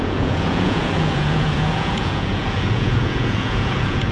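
Street traffic noise with a motorbike engine running close by, its low pitch shifting a couple of times.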